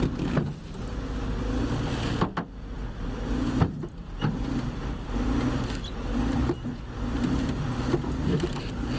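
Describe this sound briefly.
Large crawler bulldozer's diesel engine running under load as the machine crawls over a lowboy trailer, with occasional clanks and knocks.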